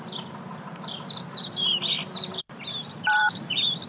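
Small birds chirping busily. Near the end, one loud two-tone mobile-phone keypad beep as the first digit, the 9, of 911 is pressed.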